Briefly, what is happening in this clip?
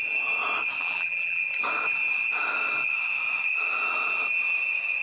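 Film-trailer soundtrack.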